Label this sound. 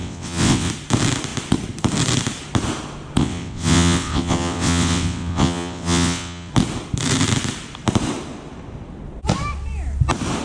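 fireworks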